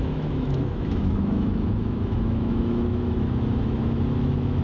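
Audi A4 2.0 TDI four-cylinder diesel, its swirl flaps removed, pulling hard in second gear, heard from inside the cabin. The engine note breaks up briefly about a second in, then climbs steadily again; the driver says it is still slightly hesitating.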